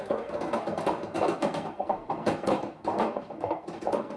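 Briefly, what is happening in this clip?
Hand screwdriver turning a screw back in at a dishwasher's float switch: a rapid, uneven run of clicks and ticks.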